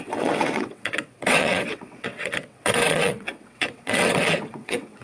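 Round chainsaw file rasping across the cutter teeth of a Milwaukee M18 chainsaw's chain, hand strokes about once a second, sharpening the chain.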